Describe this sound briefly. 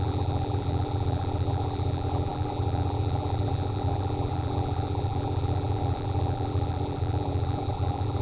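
Nebulizer (aerosol inhaler) machine running steadily: an even motor hum with a hiss of air and mist on top, unchanging throughout.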